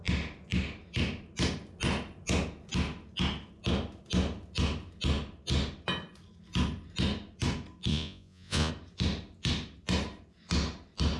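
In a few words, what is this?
hammer on anvil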